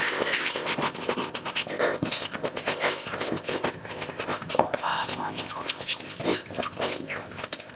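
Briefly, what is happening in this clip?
Close-miked eating sounds: chewing and mouth smacking, a dense irregular run of wet clicks and smacks.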